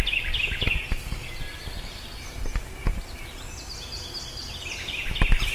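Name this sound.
bird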